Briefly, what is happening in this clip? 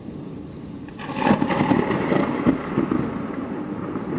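Thunder in a winter thunderstorm.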